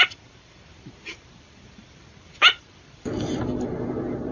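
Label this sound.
cockatiel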